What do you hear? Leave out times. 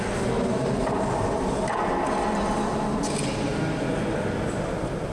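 Echoing room tone of a large gallery hall: a steady murmur with faint distant voices, broken by a few sharp clicks or taps.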